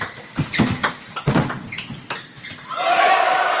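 Table tennis rally: sharp ticks of the ball striking paddles and the table, several a second, echoing in a large hall. About three seconds in the point ends and the crowd breaks into cheering and shouting.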